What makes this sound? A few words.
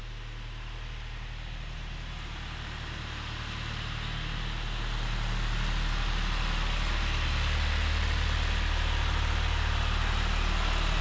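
tractor engine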